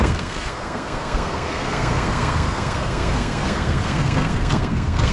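Surf breaking and washing around, with wind buffeting the microphone; two short sharp knocks or splashes, one just after the start and one near the end.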